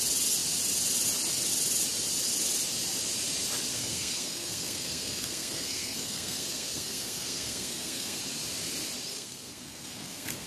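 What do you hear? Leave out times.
Steady high-pitched hiss of outdoor riverside ambience.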